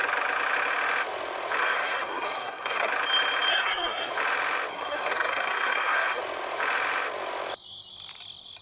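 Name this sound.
engine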